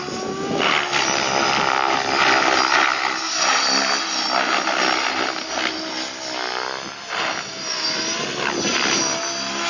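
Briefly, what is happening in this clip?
Electric RC helicopter with a brushless motor and 713 mm main rotor blades in aerobatic flight: a steady rotor whine and blade chop whose pitch keeps rising and falling as the blades load up and the helicopter swings past.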